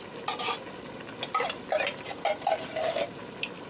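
A spoon scraping and knocking inside a metal soup can as thick condensed cream of chicken soup is scooped out: several sharp scrapes and clicks, most of them between about half a second and three seconds in. Beneath them, a steady sizzle from chicken, onions and peppers frying in the hot pot.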